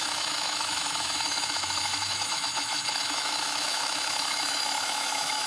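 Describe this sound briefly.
Electric diamond core drill on a stand running and cutting a core into a concrete floor, with compressed air blown down the bit: a steady motor whine with grinding.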